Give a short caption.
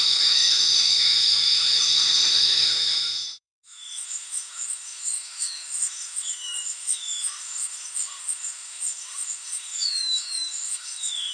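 Three stretches of wild nature sound joined by abrupt cuts. First a steady, loud insect drone with chirps.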